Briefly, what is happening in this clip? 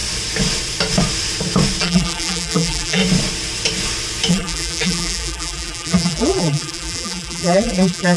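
Ground meat sizzling as it browns in a pot.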